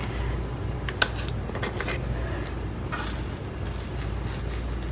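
Aged black embossing enamel powder sprinkled from a small jar onto a paper journal page: a faint, soft rustle of granules, with one light click about a second in.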